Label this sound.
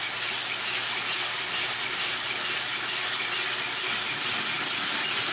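electric motor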